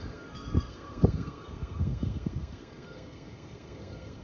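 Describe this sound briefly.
Wind chimes ringing, several overlapping held tones sounding together.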